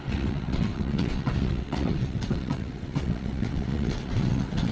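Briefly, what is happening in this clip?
ScotRail Class 156 Super Sprinter diesel multiple unit rolling past at low speed, its wheels clicking over points and rail joints over a low rumble.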